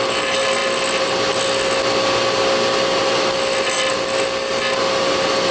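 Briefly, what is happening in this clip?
Bench disc sander running with a steady motor hum while a steel bearing race is pressed against the abrasive disc to deburr its sharp edge. The grinding noise swells and eases repeatedly as the part is pressed on and eased off.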